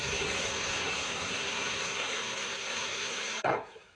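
Countertop blender running at a steady speed, a high whine over the motor and blade noise, then switched off abruptly about three and a half seconds in.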